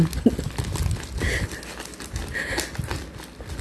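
Scissors cutting through a tape-wrapped brown paper package, with the paper and plastic tape crinkling and rustling in small irregular snips and clicks.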